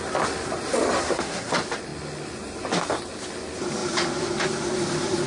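Several sharp cracks from a back adjustment: the spine and joints popping as the person is squeezed from behind, the loudest about one and a half and two and a half seconds in. A steady hum starts about three and a half seconds in.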